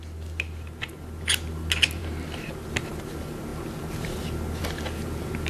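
Irregular small clicks and metallic rattles of a portable drill guide being handled: its chuck, guide rods and depth-stop parts knocking and sliding as a cutter is fitted.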